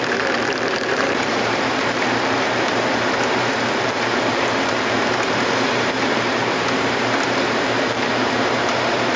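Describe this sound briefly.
Stelron conveyor walking beam assembly chassis running: a steady mechanical clatter from its conveyors and cam-driven walking beam, with faint light clicks now and then.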